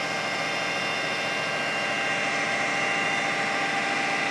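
A loud blower running steadily, an even rushing noise with a faint high whine held on top.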